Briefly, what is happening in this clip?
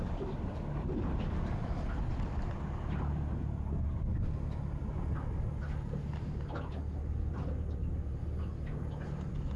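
Boat engine running with a steady low hum, over wind and water noise.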